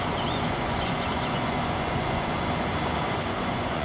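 Steady, unbroken engine noise, a constant mechanical running sound with no starts or stops.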